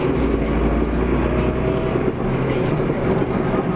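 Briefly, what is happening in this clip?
Interior of a Transbus Trident double-decker bus under way, with steady engine and road noise and a drivetrain whine. The whine rises in pitch.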